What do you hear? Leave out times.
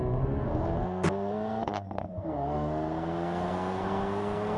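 Hyundai Veloster N's 2.0-litre turbocharged four-cylinder engine accelerating hard through the gears: the revs climb again and again and drop back at each shift.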